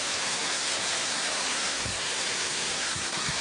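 Steady, loud rushing of water, an even hiss with no change, with a few dull low thumps about halfway through.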